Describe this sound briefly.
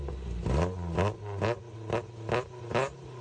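Toyota AE86's exhaust as its engine is free-revved while parked, blipped in quick repeated stabs.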